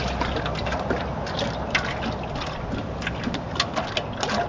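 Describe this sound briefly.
Peanut oil pouring in a steady stream from a bag-in-box spout into a metal frying pot, a continuous trickling splash with frequent small splats, as the pot is filled for deep-frying a turkey.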